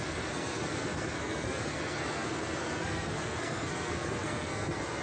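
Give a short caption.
Heavy rain pouring down in a steady, dense hiss.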